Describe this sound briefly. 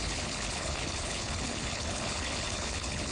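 Small fish, onion, tomato and chillies frying in oil in a black iron kadai: a steady sizzle with fine crackling.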